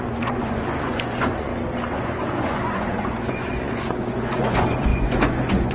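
Magnet-fishing rope being hauled in by hand: scattered light clicks and rubbing against a low steady hum, with a few faint high chirps about five seconds in.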